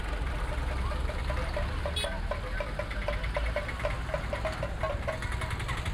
Saundatti, Crossroads, Children and percussions
India, Karnataka, Saundatti, crossroads, horns, children, percussions